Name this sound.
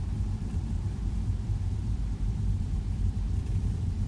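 car interior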